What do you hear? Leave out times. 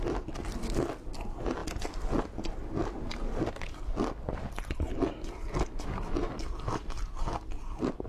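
A person biting and chewing hard shaved ice dusted with matcha and milk powder, picked up close by a clip-on mic: crisp crunches follow one another without a break.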